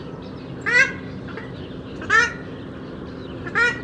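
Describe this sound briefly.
A flock of purple swamphens calling: about a dozen short calls spread out irregularly.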